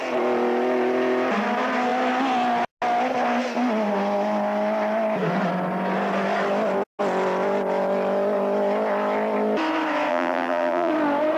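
Rally car engines running hard as cars come up the stage, the engine note holding and then stepping down or up several times as gears change. The sound cuts out completely twice, for an instant each time.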